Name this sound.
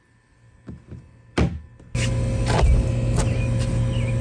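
hum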